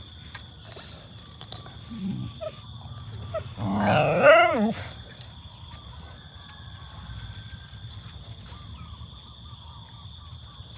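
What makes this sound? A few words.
dog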